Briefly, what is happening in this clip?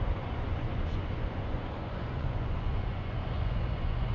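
Steady street noise: a continuous low rumble with hiss above it, with no single event standing out.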